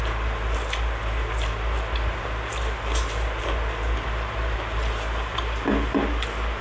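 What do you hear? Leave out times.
Eating by hand: fingers picking and tearing at crispy fried catfish.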